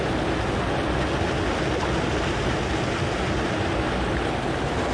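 Water pouring over a spillway into a foaming pool: a steady, unbroken rush.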